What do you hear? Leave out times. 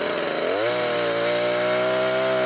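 Two-stroke chainsaw cutting through a conifer trunk under load, making the felling cut behind the notch.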